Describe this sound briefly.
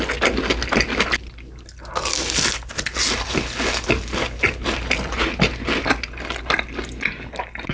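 Close-miked crunching bites and chewing of crispy fried chicken and fried cheese balls, a dense run of sharp crunches.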